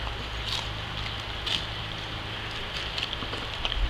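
Dog chewing a piece of ice cream cone, a few short crisp crunches over a low steady hum.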